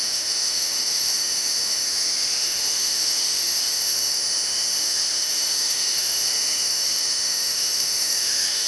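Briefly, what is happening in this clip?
Steady high-pitched drone of a rainforest insect chorus.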